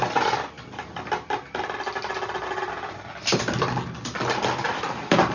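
Beyblade Burst spinning tops whirring and rattling as they spin around a plastic stadium. There are sharp clacks about three and a half, four and a quarter, and five and a quarter seconds in, as the tops strike each other or the stadium wall.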